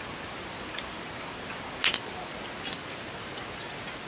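Sharp clicks and ticks from the sealed cap of a small whisky bottle being handled and twisted between the fingers: one loud click about two seconds in, another a little before three seconds, and a few softer ticks.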